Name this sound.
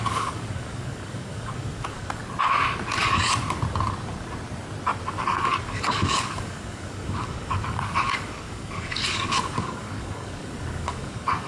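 page turning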